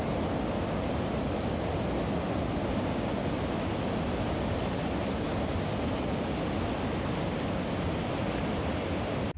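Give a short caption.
Steady rush of river water pouring over a wide low weir, one even unbroken noise.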